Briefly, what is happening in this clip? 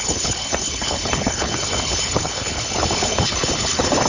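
Business jet taxiing, its turbofan engines running with a steady high whine over a low rumble.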